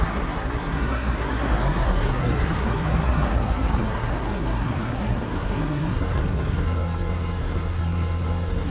cologne, tunnel, trankgasse - koeln, tunnel, trankgasse
verkehr im tunnel, mittags
soundmap nrw: